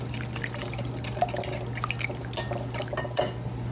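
Raw eggs being whisked in a glass mixing bowl: a utensil clicks and taps against the glass in quick, irregular strokes through the liquid, with one louder clink about three and a half seconds in.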